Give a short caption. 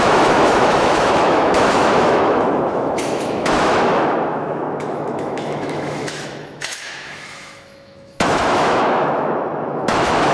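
Glock 9mm pistols firing many shots in quick strings, each shot ringing on in heavy echo off the rock walls of an enclosed range.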